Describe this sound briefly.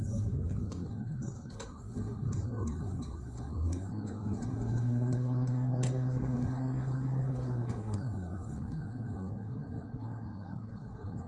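Road noise inside a moving car's cabin: a steady low rumble of engine and tyres.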